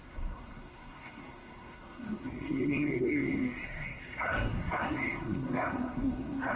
Lanuéjols, France - Rainy day
In this rainy and windy day, I just wait rain stops, but it never stops. A dog is devoured by boredom, and in this small village, nothing happens.
30 April